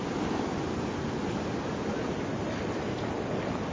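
Rain-swollen river rushing through and below a sluice gate: a steady, unbroken rush of churning white water with no distinct events.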